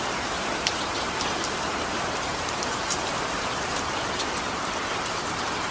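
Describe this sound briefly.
Steady rain falling: a continuous hiss with many small drop taps scattered through it.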